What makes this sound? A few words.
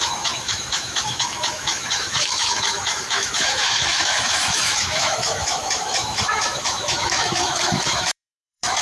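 water sprinkler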